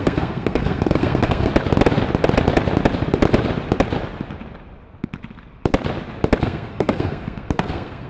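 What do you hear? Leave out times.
Grand Slam GS2352GB firework barrage firing.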